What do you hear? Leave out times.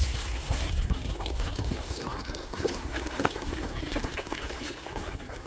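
Water running or trickling steadily, under a low rumble, with a few small clicks.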